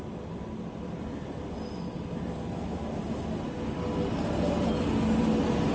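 Indian Railways WAP-7 electric locomotive rolling past close by, a rumble of wheels on rail with a steady hum, growing louder as it draws level.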